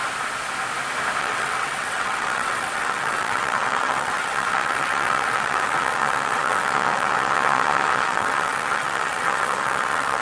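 Steady road and engine noise of a moving car heard from inside the cabin, swelling slightly in the middle and easing toward the end.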